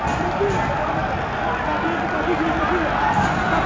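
Stadium ambience of a football match: a steady hiss of background noise with faint, distant voices shouting now and then.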